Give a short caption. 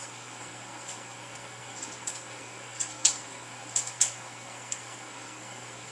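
Light rubber resistance band stretched and released in repeated pull-aparts: scattered short clicks and snaps over a steady low hum.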